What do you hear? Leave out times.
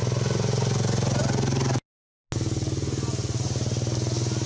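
An engine running steadily at an even pitch.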